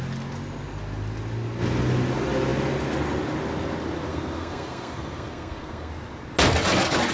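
Ford car driving on a snowy road: a steady engine drone heard inside the cabin, then, from outside, a rushing noise of tyres and wind as the car pushes through deep snow. About six seconds in, a sudden loud crash cuts in and lasts about a second.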